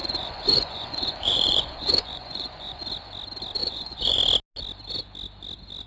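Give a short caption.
Crickets chirping.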